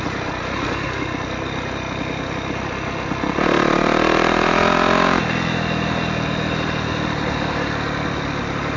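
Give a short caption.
Motocross bike engine running as the bike is ridden.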